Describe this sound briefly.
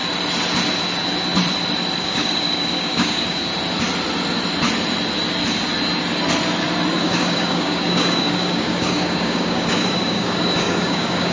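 EDW-15 bead mill and its two pumps running on test.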